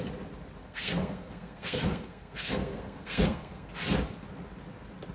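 Cooking oil sprayed in about six short hissing bursts onto the very hot grates of a six-burner gas grill, with flames flaring up from the oil.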